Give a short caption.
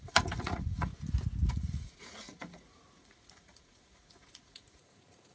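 Wooden boards being handled and knocked against each other.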